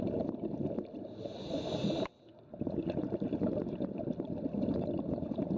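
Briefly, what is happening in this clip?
Scuba regulator breathing heard underwater.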